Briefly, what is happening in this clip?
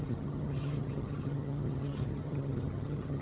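Steady low rumble inside a car's cabin, with a few faint crackles of chewing and biting into a calzone's crust now and then.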